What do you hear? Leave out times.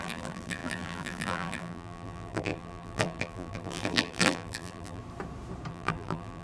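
A silicone spatula scrapes and taps as a yellow mixture is pushed through a fine-mesh strainer over a stainless steel bowl, with light clicks over a faint hum.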